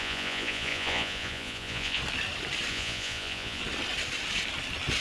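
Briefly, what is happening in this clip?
Mountain bike rolling down a dry dirt forest trail: a steady rushing crackle of knobby tyres over dirt and leaf litter, with sharp knocks and rattles from the bike over bumps several times.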